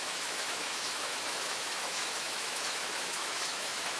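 Heavy rain falling steadily in a downpour, a constant hiss with occasional single drops ticking close by.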